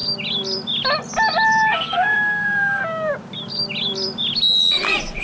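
A rooster crowing once, a long call held and then falling away at the end, among small birds chirping. About four and a half seconds in, a crowd starts shouting.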